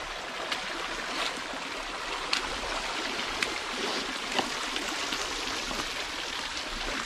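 A shallow rocky creek running steadily, with scattered light clicks and scuffs of sandal steps on the wet stones.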